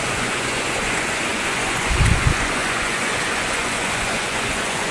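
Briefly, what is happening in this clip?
Steady rush of a small stream of running water, easing slightly in level as it goes on.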